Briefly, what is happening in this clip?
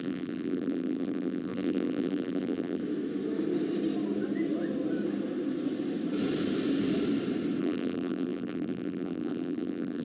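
Ice hockey rink ambience.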